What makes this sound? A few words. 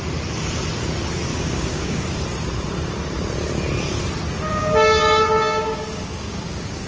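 horn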